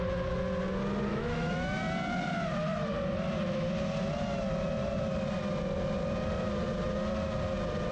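FPV drone's electric motors and propellers, heard through its onboard camera: a steady whine that rises and falls in pitch with the throttle, over a low rumble of wind on the microphone.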